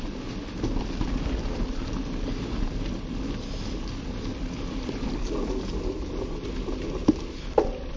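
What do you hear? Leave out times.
Mountain bike rolling along a sandy dirt singletrack: a steady low rumble from the tyres and frame, with scattered clicks and rattles over bumps.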